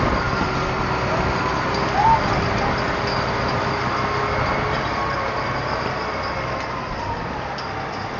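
Large wheel loader's engine running steadily, fading slowly as the machine drives away. A short squeal comes about two seconds in.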